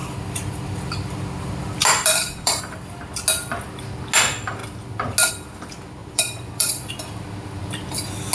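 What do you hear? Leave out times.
Metal spoon and fork clinking and scraping against a ceramic bowl of rice in short, irregular strikes, about ten of them.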